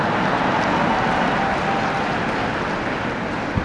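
Audience applauding, swelling in the first second or two and then slowly dying away.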